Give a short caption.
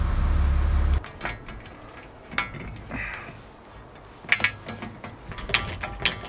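School bus engine running, loud and steady with a strong deep low sound.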